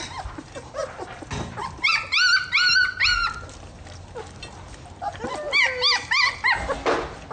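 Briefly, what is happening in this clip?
Three-week-old German Shepherd puppies crying in three runs of short, high-pitched yelps, with pauses between the runs.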